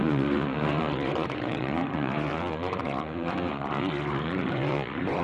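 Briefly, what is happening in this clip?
MX1 motocross bikes revving hard as they ride past and up a dirt climb, several engines overlapping, their pitch rising and falling again and again.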